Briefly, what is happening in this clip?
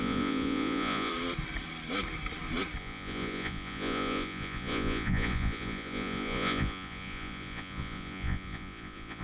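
Dirt bike engine being ridden on a rough trail, its revs rising and falling constantly with throttle and gear changes.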